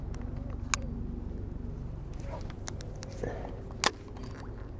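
Handling of a fishing rod and reel: a few short, sharp clicks and knocks over a steady low background, the loudest just after four seconds in.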